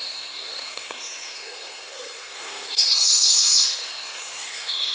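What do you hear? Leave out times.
Small songbirds singing: a continuing string of high, thin warbled phrases.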